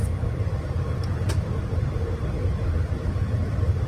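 Steady low machinery rumble with a faint hum above it, and two faint clicks about one and a half seconds in.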